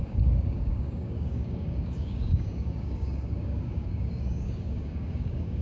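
Outdoor ambience dominated by a steady low rumble on the microphone, with two dull thumps, one about half a second in and one about two and a half seconds in, and a few faint high chirps above it.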